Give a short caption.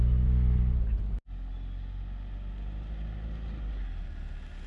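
A 1996 Holden Barina Swing hatchback's small four-cylinder engine running under load on a dirt track, heard loud from inside the cabin with its pitch climbing slightly.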